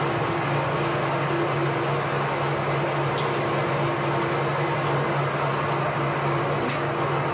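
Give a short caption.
Steady, loud machine hum and noise of workshop machinery.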